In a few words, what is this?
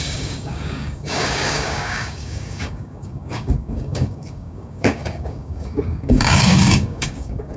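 balloon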